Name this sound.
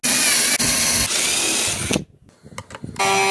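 table saw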